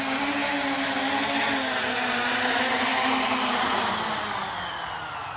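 A quadcopter's four electric motors and propellers whirring as it lands on grass. From about halfway through, the whine falls in pitch and gets quieter as the motors spin down after touchdown.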